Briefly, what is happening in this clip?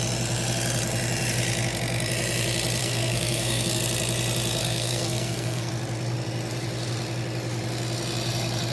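Battery-powered Thomas toy engine's small electric motor and gearbox running with a steady whirring hum as it drives along wooden track pushing a line of wooden engines.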